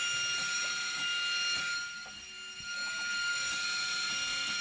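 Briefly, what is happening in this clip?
Shapeoko CNC router spindle starting up and running with a steady high whine while the bit cuts a shallow one-pass pocket in mahogany.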